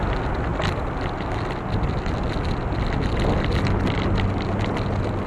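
Road noise from a moving vehicle carrying the camera: wind rushing over the microphone and tyre and traffic noise, with a steady low engine hum that grows clearer about halfway through.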